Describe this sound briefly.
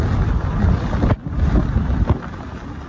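Road and wind noise of a moving car heard from inside: a steady low rumble of tyres and wind.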